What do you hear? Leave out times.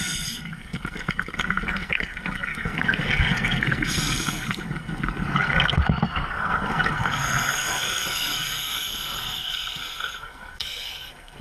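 Scuba diver's breathing heard underwater.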